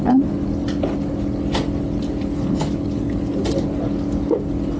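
A steady low motor hum, with a few short sharp clicks scattered through it.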